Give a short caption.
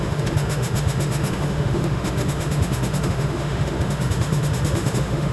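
A graphite pencil scratching on sketchbook paper in quick, repeated hatching strokes as an eye drawing is shaded, the strokes coming in dense runs.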